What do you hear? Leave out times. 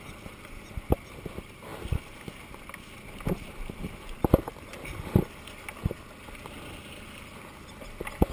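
A fishing net being hauled by hand over the side of a small boat: irregular knocks as the net's floats and line strike the gunwale, over a low steady hiss of water.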